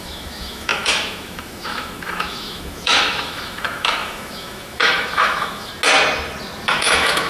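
Sharp metallic clinks and taps as a tubular spark-plug box spanner is fitted over bolt heads on a motorcycle frame, about a dozen at irregular intervals, several in quick succession near the end.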